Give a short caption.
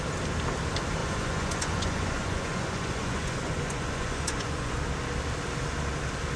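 Car driving on an off-road track, heard from inside: a steady engine and road rumble, with a few sharp single clicks now and then.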